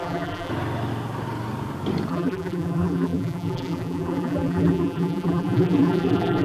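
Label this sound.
motorcycle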